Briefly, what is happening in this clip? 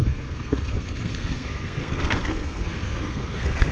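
Transition Patrol Carbon mountain bike riding down a rough trail: wind buffeting a chest-mounted camera's microphone over a low rumble of tyres on dirt, with frequent knocks and rattles of the bike over rocks and roots.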